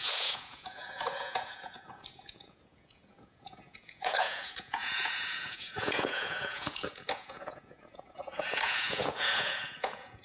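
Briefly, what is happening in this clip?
A screwdriver prying and scraping at the clips and tabs on a plastic car bumper cover. The sound comes in irregular bursts of scraping with sharp clicks.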